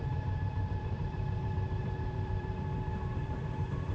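Granular fertilizer pouring from an overhead loading spout into a truck bed, over the steady rumble and whine of the loading machinery. The sound is loud and unchanging, with a few steady whining tones above a low rumble.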